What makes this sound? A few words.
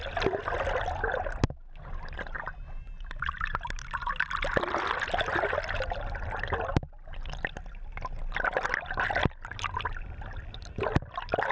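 water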